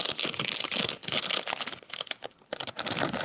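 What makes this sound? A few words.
packaging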